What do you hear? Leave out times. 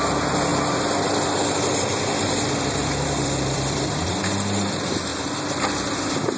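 John Deere wheel loader's diesel engine running.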